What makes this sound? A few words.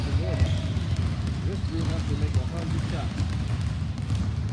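basketball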